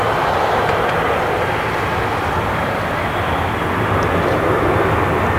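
Boeing 747-400's four jet engines at takeoff thrust as the airliner rolls down the runway: a steady, dense rush of jet noise.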